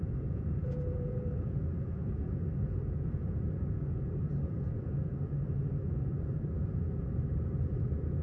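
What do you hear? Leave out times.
Airbus A319 jet engines and airflow heard inside the passenger cabin as a loud, steady rumble.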